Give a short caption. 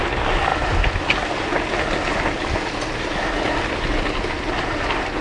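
Bicycle tyres rolling steadily on a gravel forest road.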